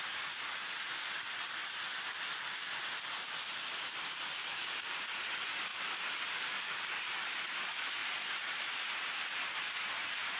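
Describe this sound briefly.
Powerlooms running in a weaving shed: a loud, steady, dense clatter without pause.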